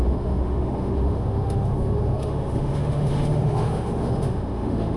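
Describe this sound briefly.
Inside a moving city transit bus: steady engine hum and road rumble as the bus drives along.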